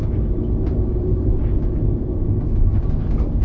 wed 06.08.2008, 12:40am
very fast ICE train cologne direction frankfurt. mother feeds baby, which is almost falling asleep but makes funny smacking sounds while eating.
6 August